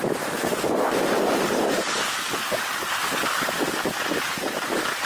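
Wind rushing over the microphone of a moving skier, with the hiss and irregular scraping of skis sliding over packed snow.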